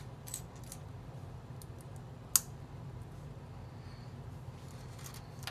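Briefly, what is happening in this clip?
Small plastic building-brick pieces clicking as they are handled and pressed together.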